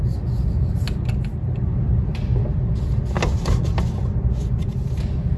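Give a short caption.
Light handling noises on a workbench: scattered soft clicks, taps and rustles as the ball of etching ground is set down and a metal etching plate is handled on a paper-covered hot plate, over a steady low hum.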